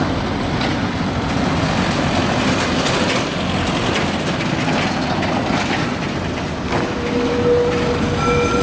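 City tram rolling toward the listener along street rails, a steady rumble of wheels on track. A steady tonal whine comes in about seven seconds in and holds.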